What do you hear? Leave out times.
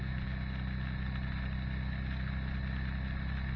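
Motorcycle engine running at a steady speed while riding, a constant low drone with wind and road noise, picked up by a camera mounted on the bike.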